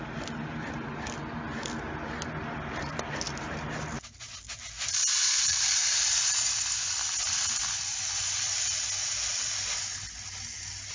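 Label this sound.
pouring seeds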